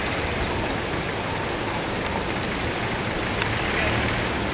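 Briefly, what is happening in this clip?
Steady, faint hiss of outdoor background noise, with a few faint clicks.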